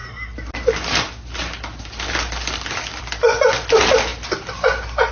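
Plastic crisp bag crinkling and rustling in irregular strokes as a cat struggles with its head stuck inside it. In the second half there are several short bursts of a person's laughter.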